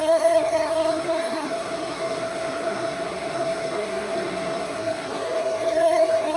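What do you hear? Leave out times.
Shark Vertex AZ2002 upright vacuum running on carpet.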